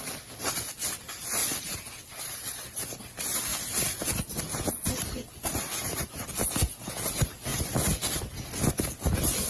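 Cotton fabric rustling and rubbing as hands turn a sewn face mask inside out, with soft, irregular handling knocks close to the microphone that grow busier about halfway through.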